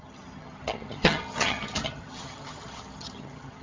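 A few faint, short knocks and clicks, mostly in the first half, over a quiet background.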